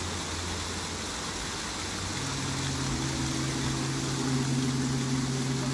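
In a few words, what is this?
gong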